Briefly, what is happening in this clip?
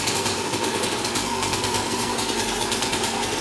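Gas Gas two-stroke enduro motorcycle engine idling steadily.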